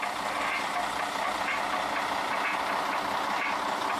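Mercedes-Benz Axor truck's diesel engine idling steadily, with a regular ticking about four times a second over the engine's run.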